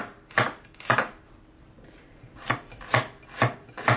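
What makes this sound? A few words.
cleaver chopping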